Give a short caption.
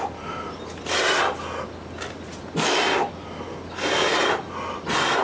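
A man breathing hard and forcefully through kettlebell reps.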